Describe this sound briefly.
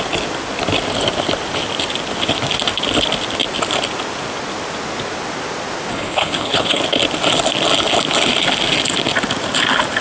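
Close-miked crackling and scratching of Gaurotes doris longhorn flower beetles (カラカネハナカミキリ) moving over a flower head during courtship and mating. The crackles come in two spells.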